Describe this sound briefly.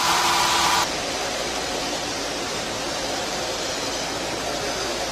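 Compressed-air gravity-feed paint spray gun hissing loudly as it sprays.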